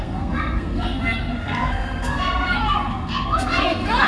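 Children's voices and chatter, with high excited squeals that sweep up and down in pitch near the end.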